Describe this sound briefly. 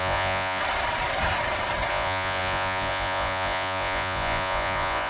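Royal Enfield motorcycle engine running steadily while riding, with a steady hiss of wind and tyre noise over it.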